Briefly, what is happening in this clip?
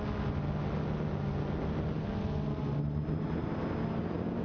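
A drone's motors and propellers buzzing steadily in flight.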